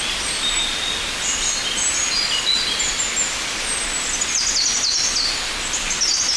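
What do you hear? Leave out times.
Songbirds singing, a steady scatter of short high chirps and quick trills over a faint outdoor hiss.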